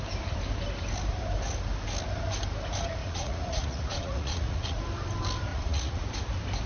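Knife slicing pieces off a white radish held in the hand, a run of short crisp cuts about two to three a second.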